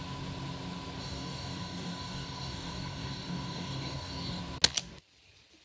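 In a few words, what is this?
hum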